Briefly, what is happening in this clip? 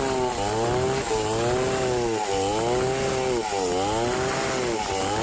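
Large two-stroke chainsaw ripping lengthwise through a log at high revs.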